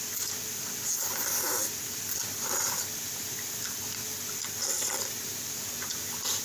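Noodles and broth being slurped and chewed, in a handful of short slurps, with small clicks of chopsticks and a metal spoon against a glass bowl.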